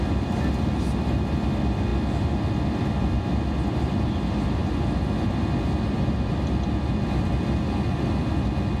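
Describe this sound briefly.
Steady jet engine drone and rushing airflow heard inside the cabin of an Airbus A320 climbing after takeoff, with a thin steady whine over the low rumble.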